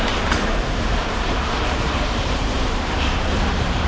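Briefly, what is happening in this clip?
Steady low rumble of a bicycle ride picked up by a bike-mounted camera.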